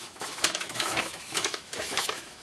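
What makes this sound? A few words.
paper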